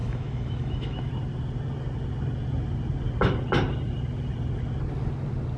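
Two sharp knocks about a third of a second apart, a little past halfway, over a steady low hum.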